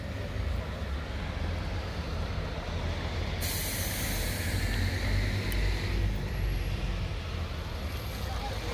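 Double-decker buses running in slow traffic with a steady low engine rumble. About three and a half seconds in, a loud pneumatic hiss of a bus's air brakes starts suddenly and lasts about two and a half seconds.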